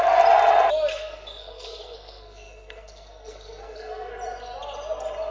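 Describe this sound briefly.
Live game sound of a basketball game on a hardwood court.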